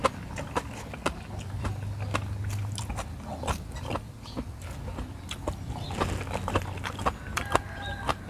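Close-up chewing of a mouthful of raw beef liver, with wet smacking and irregular clicks of the lips and tongue.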